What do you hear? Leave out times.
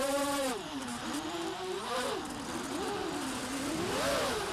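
Electric motors and propellers of a small FPV racing quadcopter, heard from its onboard camera, whining as several close pitches.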